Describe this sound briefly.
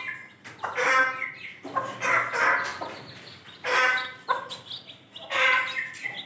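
Aseel mother hens clucking to their chicks.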